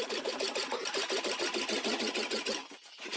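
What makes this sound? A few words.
English wheel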